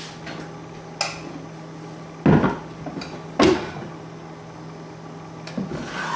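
Plastic Vitamix blender jar being handled: a few light clicks and rubbing, then two hard knocks about two and a half and three and a half seconds in as the jar is set down on the counter, and more plastic rubbing near the end.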